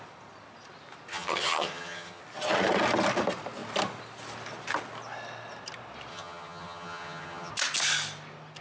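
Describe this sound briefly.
Staple gun firing staples into a pine frame.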